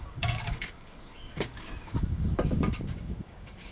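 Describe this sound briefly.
Spoons and a ladle clinking and scraping against plates and a metal soup pot during a meal, in scattered sharp clicks, some with a short ring.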